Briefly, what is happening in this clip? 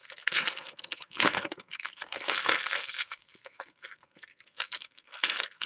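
Foil baseball card pack wrappers being torn open and crinkled in a string of crackling bursts.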